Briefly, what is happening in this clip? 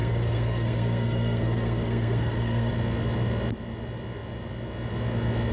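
A steady mechanical hum with a strong low drone and several fainter steady higher tones.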